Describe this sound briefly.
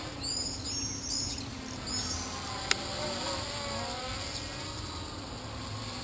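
Small quadcopter's motors and propellers buzzing faintly, the pitch wavering up and down as the throttle changes.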